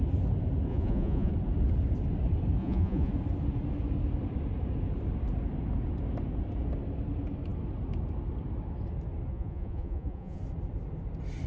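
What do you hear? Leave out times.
Steady low rumble of tyre and engine noise inside the cab of a Chevrolet pickup truck cruising on a highway.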